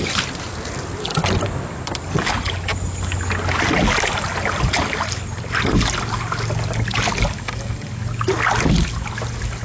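Canoe paddle strokes: the paddle dipping and pulling through the water about every two to three seconds, each stroke a short splashing swish.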